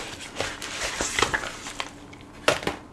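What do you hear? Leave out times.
Rustling and crinkling of a padded mailer as a plastic component box is slid out of it, with a few sharp clacks from the plastic box being handled and set down.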